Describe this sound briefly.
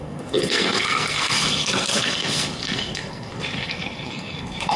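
Water rushing.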